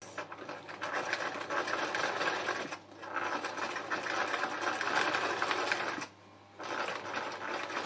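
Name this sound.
sewing machine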